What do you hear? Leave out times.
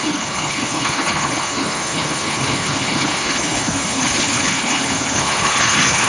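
Band saw of a pallet dismantling machine running steadily, with several louder spells of cutting as pallets are pushed through the blade, which saws the boards apart along the joints between the pallet's parts.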